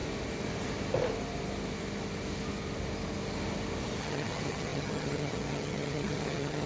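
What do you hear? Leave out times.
Steady hum of a plastic injection moulding machine running, with a few sharp clicks and knocks.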